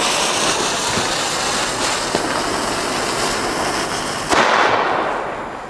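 A lit firecracker fuse hissing for about four and a half seconds, then one loud firecracker bang that rings out and fades over about a second and a half.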